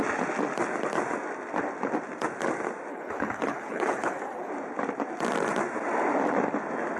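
Aerial fireworks shells bursting one after another, a dense run of bangs and crackling, with a louder cluster of bangs about five and a half seconds in.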